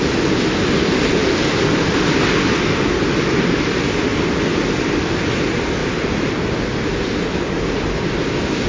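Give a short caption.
Steady wind and water noise.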